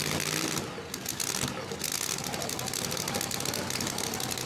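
Modified two-wheel-drive pulling truck's engine holding a steady note for under a second, then idling with a fast, choppy rattle after the pull.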